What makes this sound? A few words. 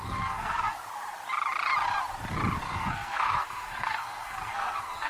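sandhill crane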